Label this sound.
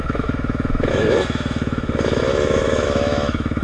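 dirt bike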